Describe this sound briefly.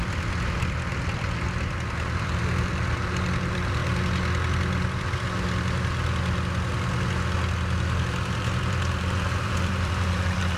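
Wallis 20-30 tractor's four-cylinder engine running steadily at a slow idle, with a rapid even pulse of firing strokes.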